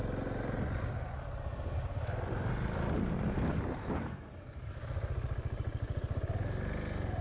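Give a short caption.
KTM Duke motorcycle engine running while the bike is ridden, its pitch rising and falling again and again with the throttle. It is heard through a helmet-mounted camera over a steady low rumble.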